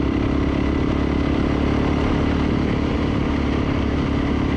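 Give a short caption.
Dirt bike engine running at a steady cruising pace while the bike is ridden, with no marked revving or gear changes.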